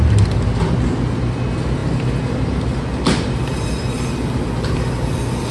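Steady indoor shop background noise: a low rumble and hum of the room, with one sharp click about three seconds in.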